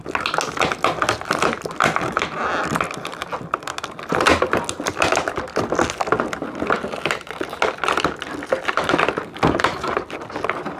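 Thin clear plastic blister tray crinkling and crackling as small parts are pried and popped out of their moulded pockets, a quick run of sharp crackles and clicks.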